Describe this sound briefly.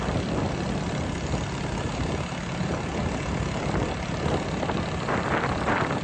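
Motorcycle engine running steadily with a loud, rumbling exhaust: the muffler is worn out and needs replacing.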